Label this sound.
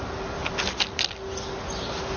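blue jay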